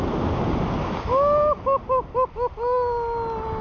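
Wind rushing over the microphone in flight, then a man's joyful whooping yell: one long held cry about a second in, four short whoops, and a second long cry that sags slightly in pitch near the end.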